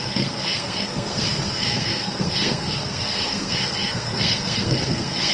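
Night insects chirping in quick repeated pulses, a few per second, over a steady low background noise.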